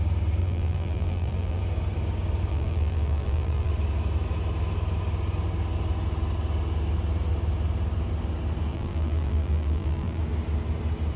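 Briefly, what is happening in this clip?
A boat engine running steadily.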